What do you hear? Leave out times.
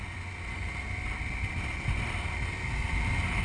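BMW motorcycle riding at road speed, recorded on the bike.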